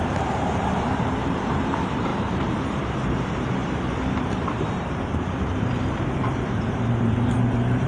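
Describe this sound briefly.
Street traffic: the steady engine and road noise of vehicles passing and idling.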